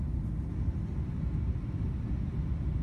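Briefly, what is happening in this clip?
Steady low rumble of a jet airliner in flight, with engine and airflow noise heard from inside the cabin.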